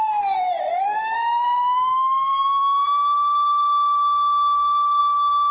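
Police car siren wailing loudly. Its pitch dips sharply about a second in, climbs back slowly, and then holds on one steady high tone.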